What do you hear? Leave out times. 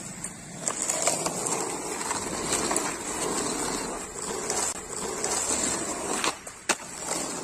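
Skateboard on an asphalt road.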